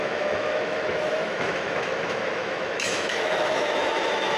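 R160 subway train moving along the station platform, a steady running noise with two sharp clacks about three seconds in.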